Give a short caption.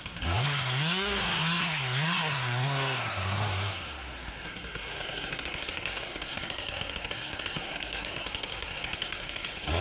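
Two-stroke chainsaw running steadily at idle.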